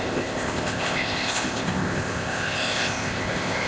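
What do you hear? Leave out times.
Double-stack intermodal freight train of container well cars rolling steadily past at close range: a continuous, loud rumble of steel wheels on rail with a running clickety-clack over the rail joints.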